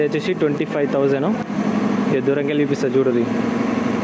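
A man's voice talking, in two stretches with a short pause between them.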